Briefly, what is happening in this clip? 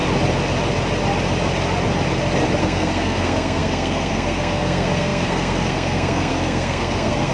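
River ferry's engine running steadily while the vessel is underway, a constant low engine sound with an even hiss over it.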